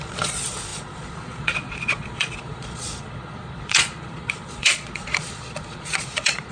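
A plastic bag crinkles briefly, then a plastic mounting bracket is pressed onto the back of an Alta Labs AP6 Pro access point, giving several sharp plastic clicks as it snaps into place. The two loudest clicks come a little under a second apart, about halfway through.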